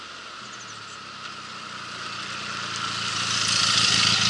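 Benelli TRK 502 X motorcycle's parallel-twin engine running at a steady note as the bike approaches and passes close by, growing louder toward the end along with a rising hiss.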